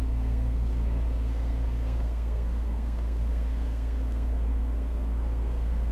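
A steady low hum: a deep, unchanging rumble with a faint droning tone above it.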